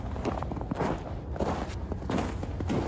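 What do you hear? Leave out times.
Footsteps crunching in snow at a quick, steady walking pace, each step a short crisp crunch.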